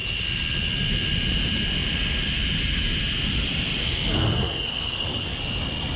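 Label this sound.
zip line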